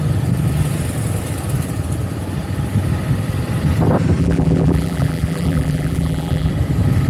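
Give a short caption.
A motorbike running at low speed through a busy street, its engine a steady low rumble. Traffic horns give a few short toots.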